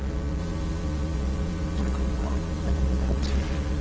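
Steady electrical mains hum, a stack of low buzzing tones, running loud through the sound system. A few faint clicks and knocks come as the podium microphone is handled, the sharpest at the very start.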